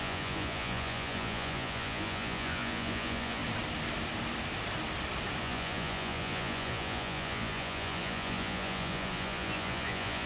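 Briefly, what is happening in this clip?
The HSBC Rain Vortex, a 40-metre indoor waterfall falling from a glass roof into a basin, rushing with a steady, even hiss that does not change.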